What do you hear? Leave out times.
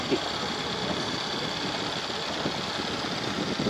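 Small boat outboard motor running steadily.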